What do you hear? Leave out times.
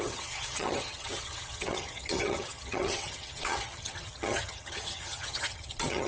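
Chicken feet and gizzards sizzling as they fry in a wok.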